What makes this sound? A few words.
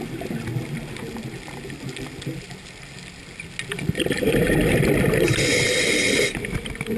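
scuba regulator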